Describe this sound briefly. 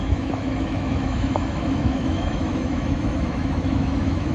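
Thameslink Class 700 electric multiple unit standing at the platform, giving off a steady low hum and rumble.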